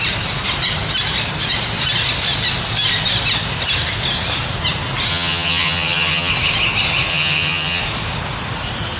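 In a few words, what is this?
outdoor ambience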